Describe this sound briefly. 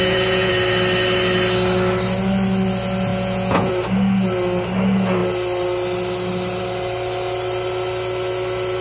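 Hydraulic wheel lift of a Ram 5500 rollback tow truck folding up and retracting under the bed: a steady mechanical whine of the hydraulics with the 6.7 Cummins diesel running. The pitch shifts briefly a few times as the controls are worked.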